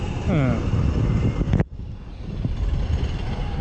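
Low, irregular wind rumble on the microphone of a camera riding an open chairlift, with a single voice sliding down in pitch about half a second in. The sound breaks off abruptly just under two seconds in, then the rumble resumes more quietly.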